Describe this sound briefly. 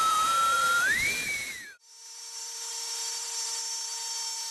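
Wood router spindle on a homemade CNC machine cutting a groove in plywood, its motor whine wavering in pitch as the load changes.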